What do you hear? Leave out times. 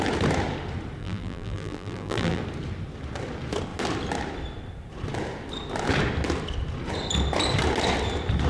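Squash rally.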